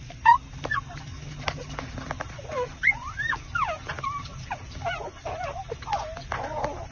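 Newborn puppies, about six days old, squeaking and whimpering while they nurse. A string of short, wavering squeaks comes mostly in the second half, over small sucking clicks.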